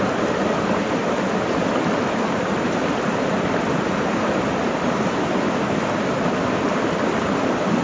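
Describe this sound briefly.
Shallow stream flowing over rocks: a steady, even sound of running water.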